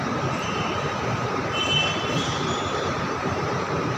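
Steady background noise: an even low rumble and hiss with a faint steady hum, and a faint high tone briefly about two seconds in.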